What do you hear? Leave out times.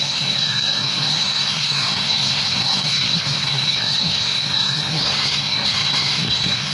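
DeWalt 20V cordless drill running steadily, spinning a mixing paddle through a kettle of hot scrapple mush.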